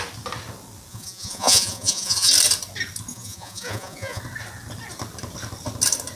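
Steel slotted spoon clinking and scraping against a steel pressure cooker pot of rice and water, a handful of scattered sharp knocks, the loudest about two and a half seconds in.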